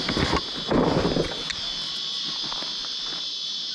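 Steady high-pitched drone of insects, with a burst of rustling and light knocks from a backpack and fishing gear being handled in the first couple of seconds, loudest about a second in.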